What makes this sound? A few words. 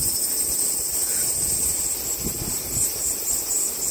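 insects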